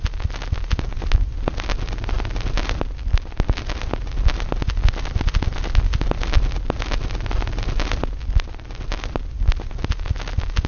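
Dense, irregular crackling and clicking over a steady low rumble, cutting off abruptly at the end.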